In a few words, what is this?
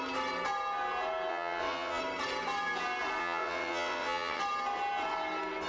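church bell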